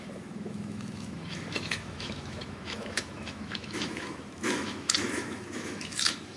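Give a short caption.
Eating at the table.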